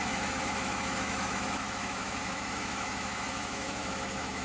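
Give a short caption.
Band sawmill running and sawing through a large burl log, a steady mechanical drone of motor and blade.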